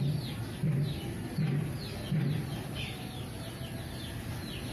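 Birds calling: small birds chirp over and over in short falling notes, while a bigger bird gives four low, short calls about every three-quarters of a second in the first half, then stops.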